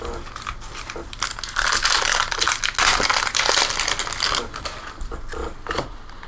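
Foil wrapper of a Panini Prizm basketball card pack crinkling as it is torn open, with one sharp rip just after two and a half seconds in.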